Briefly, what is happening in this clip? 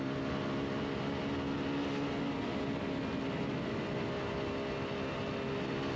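Zontes G155 Scrambler's 155 cc single-cylinder engine pulling under way on the move.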